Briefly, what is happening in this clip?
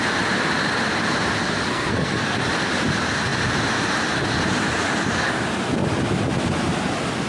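Hurricane rain and wind: a steady, loud hiss of heavy rain with gusts buffeting the phone's microphone in irregular low rumbles.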